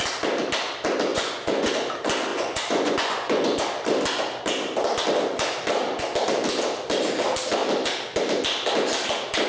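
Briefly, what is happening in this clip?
Hand-clapping body percussion by a small group of a man and children, playing interlocking improvised rhythms.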